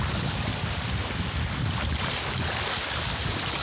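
Wind buffeting the microphone in an irregular low rumble, over the splash and wash of shallow seawater around a person standing in the sea.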